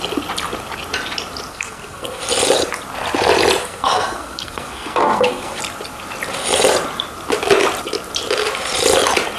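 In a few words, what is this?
slurping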